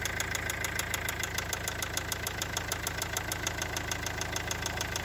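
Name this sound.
diesel engine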